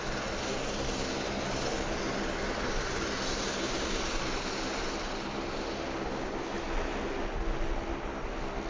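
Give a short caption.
Boeing C-17A Globemaster III's four Pratt & Whitney F117 turbofan engines running loud and close, a steady jet noise.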